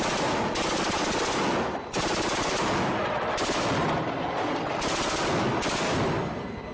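ZSU-23-4 Shilka's four 23 mm autocannons firing in long bursts, the shots so fast they merge into one continuous sound, with brief breaks about two seconds in and shortly before the end.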